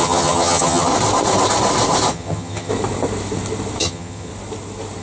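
A hand scratching and rubbing rapidly on a blanket and bedding, a rhythmic rasping that stops abruptly about halfway through. A single sharp click comes near the end.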